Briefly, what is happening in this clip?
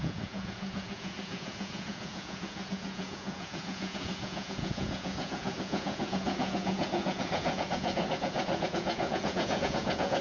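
Narrow-gauge steam locomotive Baldwin 778 hauling a passenger train past, its exhaust and the coaches' wheels making a dense rapid clatter on the rails.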